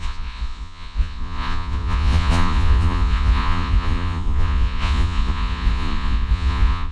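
Loud rushing of wind and snow with a heavy low rumble of buffeting on an action camera's microphone, as the camera is engulfed in a billowing snow cloud; it swells about one and a half seconds in and dips briefly near the end.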